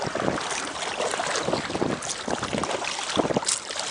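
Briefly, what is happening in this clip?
Lake water splashing and lapping against the hull of an inflatable packraft, with wind buffeting the microphone.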